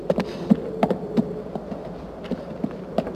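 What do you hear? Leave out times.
Footsteps on a cobbled street, heard as a run of short knocks.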